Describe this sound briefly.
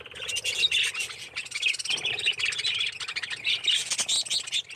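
A flock of budgerigars chirping and chattering.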